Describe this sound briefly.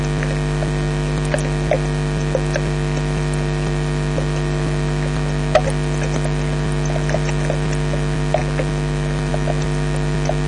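Steady electrical mains hum in a nest camera's microphone feed, with scattered sharp clicks throughout.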